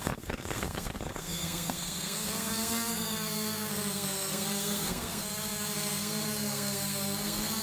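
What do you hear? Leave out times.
3DR Y6 multirotor drone's six electric motors and propellers whining, heard from the camera mounted on the drone as it lifts off and climbs.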